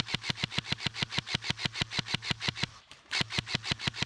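ARP556 airsoft electric rifle firing long full-auto bursts, about nine shots a second, with a steady hum under the shots. The first burst stops about three seconds in, and a second one starts after a brief pause.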